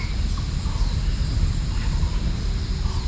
Beitou, Taipei - Park in the morning
The morning of the hill park, Birdsong, Sony PCM D50 + Soundman OKM II